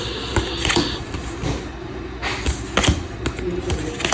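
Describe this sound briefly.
Baseball trading cards being flipped through by hand: faint slides of card stock over card stock, with light clicks scattered through, about half a dozen, as each card is snapped to the back of the stack.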